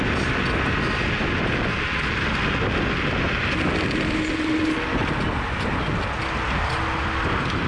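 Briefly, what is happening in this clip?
Wind rushing over the microphone and road noise from an electric scooter under way, a Kaabo Mantis Pro SE, steady throughout.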